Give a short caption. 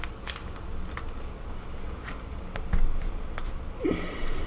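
Panini Prizm trading cards being flipped through by hand, with a scatter of light, irregular clicks and slides as each glossy card is moved off the stack.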